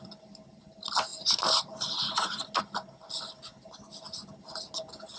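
Pages of a paperback picture book being turned by hand: quiet paper rustles and small clicks, loudest about one and a half seconds in, then trailing off into fainter handling sounds.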